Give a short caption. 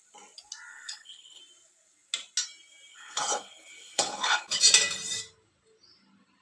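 Metal kitchen pots and utensils clanking and scraping in separate knocks.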